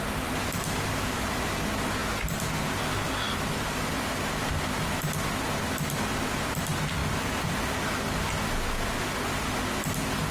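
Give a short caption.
Computer mouse and keyboard clicks, about a dozen sharp clicks at irregular intervals, some in quick pairs, over a faint steady hum and hiss.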